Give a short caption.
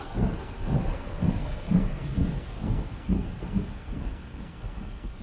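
Steam locomotive working past at close range.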